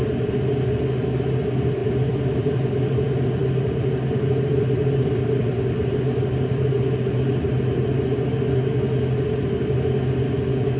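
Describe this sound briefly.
ATR 42-600's Pratt & Whitney PW127 turboprop engines running steadily with the aircraft stationary, a loud humming drone heard inside the cabin.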